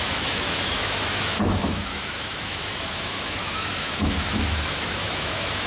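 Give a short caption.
Steady rain falling, an even hiss of drops on a paved terrace and the surrounding trees.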